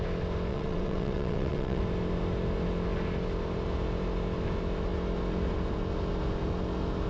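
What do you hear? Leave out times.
Yamaha R3 motorcycle's parallel-twin engine running on the move.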